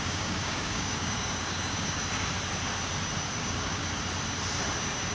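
Steady drone of industrial machinery: a running inclined belt conveyor and the plant around it, with a strong low hum and a faint high-pitched whine.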